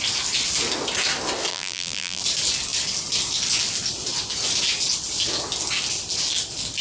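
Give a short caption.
Water from a garden hose spraying and splashing onto a concrete floor and a wire mesh rack, a steady hiss with uneven splashes.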